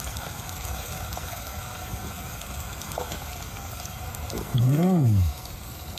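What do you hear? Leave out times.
Potato slices frying in oil in a cast-iron pot over a wood fire: a steady low sizzle with scattered small crackles as a knife turns them in the pan.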